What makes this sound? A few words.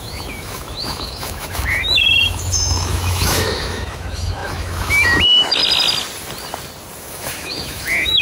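bird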